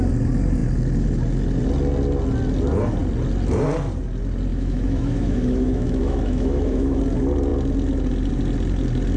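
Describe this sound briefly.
Sport motorcycle engines idling and revving: the Suzuki GSX-R1000 inline-four the camera rides on runs steadily while nearby drag bikes rev.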